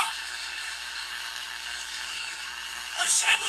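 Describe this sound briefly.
Steady electrical mains hum and buzz in the sound-system feed.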